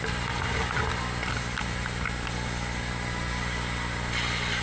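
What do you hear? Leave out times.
Inline hockey play at the far end of a rink.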